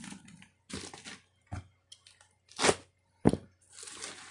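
Paper and plastic mail packaging crinkling and crackling as it is handled, with several sharp crackles and a longer rustle near the end.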